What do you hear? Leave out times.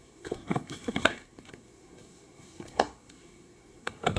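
Plastic clicks and clatter of a mini food processor's lid and motor unit being fitted onto its bowl, in three short bursts.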